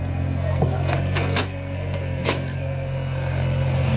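Mini excavator's diesel engine running steadily, with a few sharp knocks in the first few seconds.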